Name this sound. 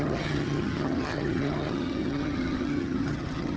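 dirt bike engine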